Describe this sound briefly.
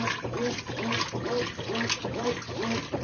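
Consul CWE13AB 13 kg top-load washing machine agitating at agitation level 1 with the tub filled to water level 3.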